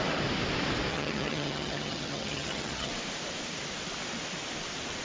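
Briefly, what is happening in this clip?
Stream water running over rocks: a steady rushing hiss that fades gradually as the walker moves away from the water.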